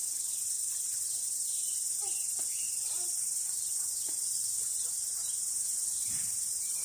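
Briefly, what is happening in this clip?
Steady, high-pitched insect chorus, shrill and unbroken, with a few faint short sounds lower down.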